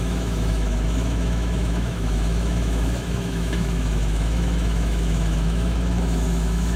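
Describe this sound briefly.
Diesel engine of a Doosan DX140W wheeled excavator running at a steady speed while the machine works its boom and arm, a constant low rumble with an even hum.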